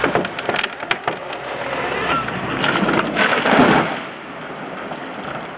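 A tree cracking and falling: a run of sharp cracks, then a rising swish of the crown through the air that ends in a crash into the ground about three and a half seconds in.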